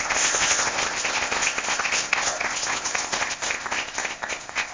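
Audience applauding, the clapping gradually dying down.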